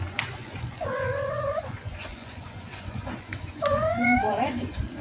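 A cat meowing twice: a level call about a second in, then a second call near the end that rises in pitch.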